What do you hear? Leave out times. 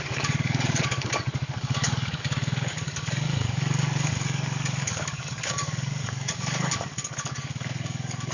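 Small motorcycle engine running under load, revving up and down again and again as it is ridden slowly through deep mud ruts.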